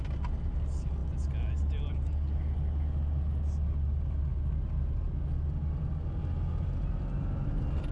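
Classic Mini's small four-cylinder engine running steadily under way, a low drone with road and tyre noise, heard from inside the small cabin. The drone swells a little in the middle and eases toward the end.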